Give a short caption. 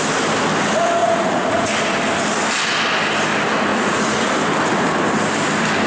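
Steady, loud rushing ambience of an indoor ice-hockey rink during play.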